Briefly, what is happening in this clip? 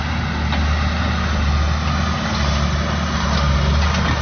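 John Deere 310E backhoe's diesel engine running under load, its revs rising and falling as it works.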